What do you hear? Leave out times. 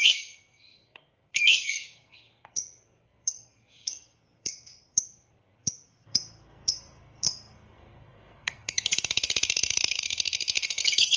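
Lovebird giving separate sharp chirps that grow fainter.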